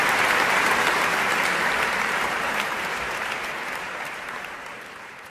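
Audience applauding in a concert hall, a dense steady clapping that fades away over the last few seconds.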